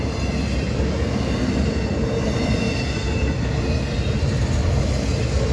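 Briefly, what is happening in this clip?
Empty freight flatcars rolling past at steady speed: a continuous rumble and clatter of steel wheels on rail, with a thin, high wheel squeal running over it.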